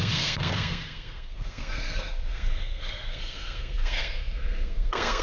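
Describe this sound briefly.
Basketball dribbled hard on a hardwood gym floor.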